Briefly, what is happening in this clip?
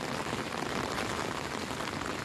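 Steady rain falling, an even hiss scattered with the small ticks of raindrops.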